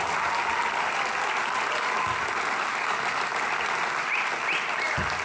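Concert audience applauding steadily, with two short low thumps, one about two seconds in and one near the end.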